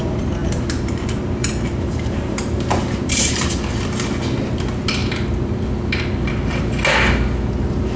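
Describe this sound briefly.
Hand assembly of a bicycle: scattered light clicks and small metallic clatters of parts and tools being handled.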